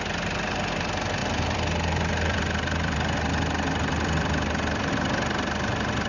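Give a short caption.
2009 Mazda BT-50's 2.5-litre turbo-diesel engine idling steadily, heard close over the open engine bay.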